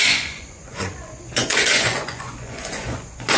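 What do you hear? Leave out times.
Packing tape pulled off a handheld tape dispenser again and again to seal cardboard boxes.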